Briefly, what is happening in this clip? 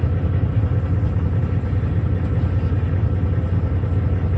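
Heavy diesel machinery running steadily, a low even drone heard from inside a log truck's cab.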